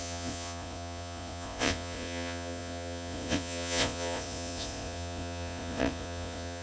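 Small-tool handling noises: a handful of sharp clicks and taps from tweezers and small parts against a cutting mat, the loudest about one and a half seconds in and another near the end.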